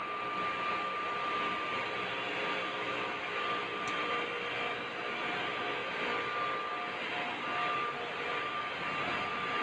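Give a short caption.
Steady loud drone of an ice plant's refrigeration machinery running, compressors and motors, with a few steady whining tones held over the noise.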